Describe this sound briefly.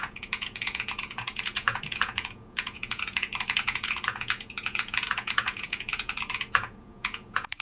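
Steady, fast typing on an aluminium-cased Keychron Q60 mechanical keyboard with Akko Cream Yellow switches and re-lubed stabilizers: a dense run of keystroke clacks.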